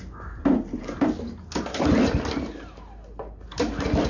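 Briggs & Stratton engine of a walk-behind lawn mower being pull-started: the recoil starter cord is yanked three times, and the engine turns over with each pull.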